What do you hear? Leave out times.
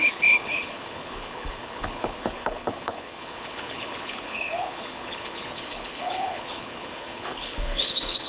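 Birds chirping.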